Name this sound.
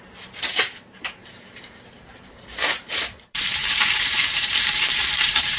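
frying food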